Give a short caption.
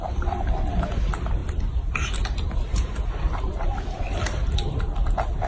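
Baby macaque biting and chewing a peeled orange: scattered short wet clicks and smacks of its mouth on the fruit, over a steady low hum.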